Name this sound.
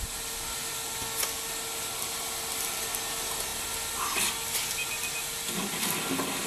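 room noise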